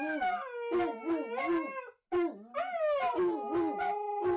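Several pet dogs howling together. One holds long, steady howls while another bays in short repeated calls, about three a second, with a brief break a little over two seconds in.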